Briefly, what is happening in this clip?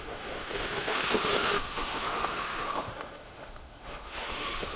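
WLToys 144001 electric RC buggy driven hard over loose dirt and gravel.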